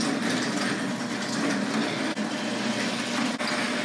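Electric garage door opener running as the sectional door rolls up its tracks: a steady mechanical rumble with a low hum, starting abruptly.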